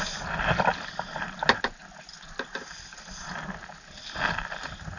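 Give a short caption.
A double-bladed kayak paddle dipping and pulling through calm water, with water rippling along the kayak's hull.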